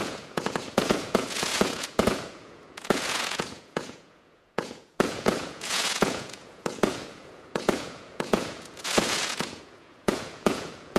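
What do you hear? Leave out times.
Multi-shot consumer fireworks battery (PP2043) firing shot after shot.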